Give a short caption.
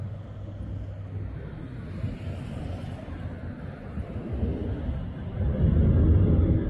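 Fighter jet flying in.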